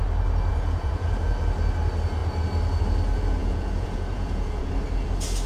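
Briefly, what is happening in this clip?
Several BNSF diesel-electric locomotives rolling past close by with a steady, heavy low engine rumble.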